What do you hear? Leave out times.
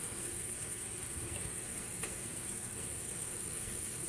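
Consul 16 kg top-load washing machine filling.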